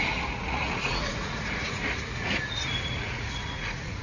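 Gas brazing torch flame hissing steadily while a filler rod is run into a leak in a radiator core's tube.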